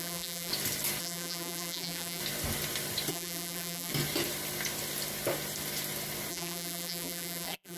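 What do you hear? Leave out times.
Spinach-and-potato pakoras deep-frying in hot oil, a steady sizzle scattered with small crackles and pops, as a wire spider skimmer moves through the oil. The fritters are nearly done.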